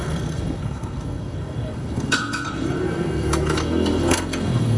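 A steady low engine rumble from a motor vehicle. Over it come sharp metal clinks from a spark plug wrench working on a small petrol generator engine: one about two seconds in, and several more shortly afterward.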